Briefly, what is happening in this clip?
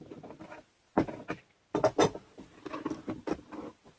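Tools and bar clamps being handled and set down on a plywood workbench: irregular knocks, clatters and scrapes, a few sharper clacks among them.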